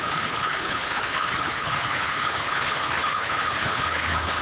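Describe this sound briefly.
Heavy typhoon rain falling steadily as an even, dense hiss.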